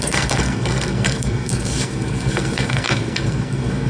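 Light clicks and clinks of small hard objects being handled on a table, about a dozen in all, the loudest about three seconds in, over a steady low hum.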